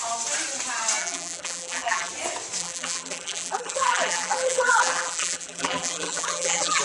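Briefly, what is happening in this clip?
Indistinct chatter of several voices talking over one another.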